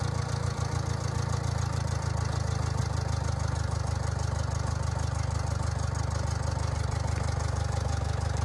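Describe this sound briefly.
Tractor engine running steadily at a low, even drone.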